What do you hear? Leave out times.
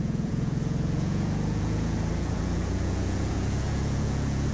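Kawasaki KVF 750 Brute Force's V-twin engine running under load, its revs rising and falling as the quad pushes through mud and water, with a steady hiss of splashing and wind over it.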